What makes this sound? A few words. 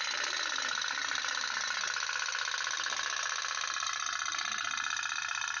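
pop-pop boat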